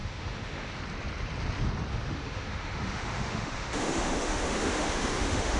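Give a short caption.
Fast river water rushing and splashing over rocks around the wader, a steady rushing noise.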